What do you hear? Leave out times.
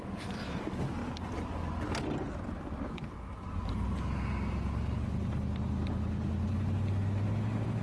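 1968 Buick GS 400's original 400 cubic inch V8 running, first at idle.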